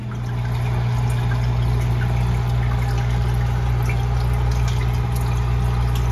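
Aquarium running: a steady trickle of moving water over a low, even pump hum.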